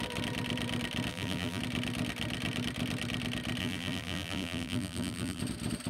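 Ducati 999's Testastretta L-twin engine idling with a steady, rapid pulsing beat, fading out near the end.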